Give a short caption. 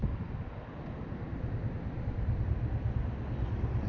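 Motorcycle riding in city traffic: wind rushing and rumbling on the bike-mounted microphone over the engine and road noise, steady throughout.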